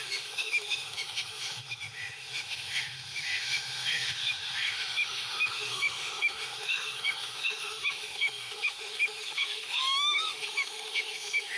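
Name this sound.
animal chorus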